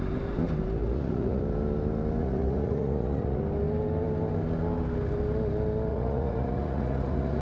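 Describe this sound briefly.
Motorcycle engine accelerating hard through the gears. Its pitch climbs and drops back at each gear change several times, over a steady rush of wind and road noise.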